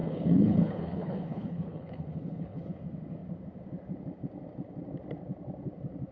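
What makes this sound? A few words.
ATV engine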